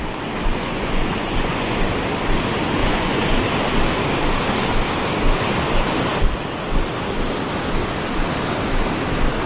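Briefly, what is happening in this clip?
Rushing rapids of a creek in high flow, a steady rush of water.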